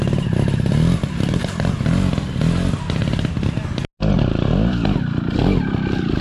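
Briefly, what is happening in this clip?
Trials motorcycle engines revving up and down in sharp blips as the bikes pick their way over roots and climb a wooded bank.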